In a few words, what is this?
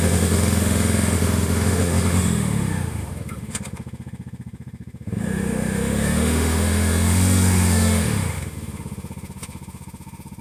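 ATV engine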